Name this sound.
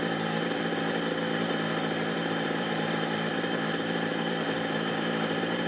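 moped engine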